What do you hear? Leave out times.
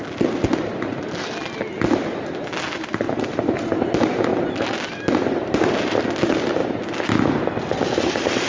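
Aerial fireworks going off non-stop in a thick string of bangs and crackles.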